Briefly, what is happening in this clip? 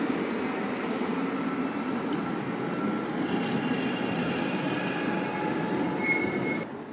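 Alstom electric tram running on its tracks, its traction motors whining.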